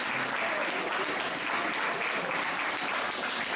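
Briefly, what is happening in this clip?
Audience applauding steadily, a dense sustained clapping with a few voices mixed in.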